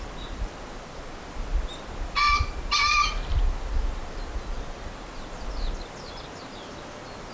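Male green pheasant crowing: two loud, harsh, honking notes about half a second apart, its territorial "ken-ken" call.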